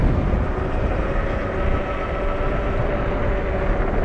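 Wind rumbling on the microphone of a moving electric moped, with a steady electric-motor whine over it.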